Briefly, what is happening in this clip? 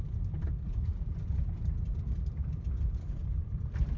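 Car in motion heard from inside the cabin: a steady low rumble of engine and road noise with a few light knocks.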